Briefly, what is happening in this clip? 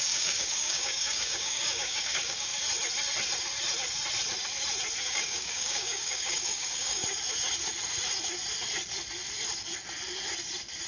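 Clockwork motor of a small plastic wind-up walking toy running: a steady, fast whirring buzz of spinning gears as the toy walks.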